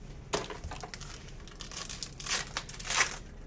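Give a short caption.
A trading-card box and the card pack inside being torn open by hand, with the wrapper ripping and crinkling in irregular rustles.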